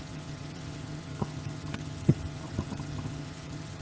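Steady low electrical mains hum, with a few faint clicks and one short, low thump a little over two seconds in.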